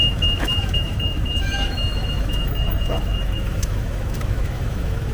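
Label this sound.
crossing signal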